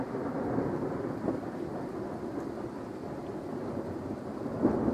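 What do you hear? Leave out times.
Steady rain.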